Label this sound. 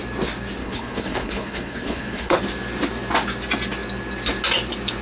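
kitchen utensils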